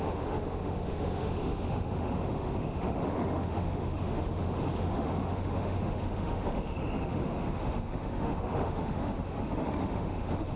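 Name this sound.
motorcycle engine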